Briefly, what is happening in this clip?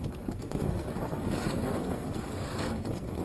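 Wind on the microphone and choppy water slapping against the hull, a steady rough rush with irregular knocks.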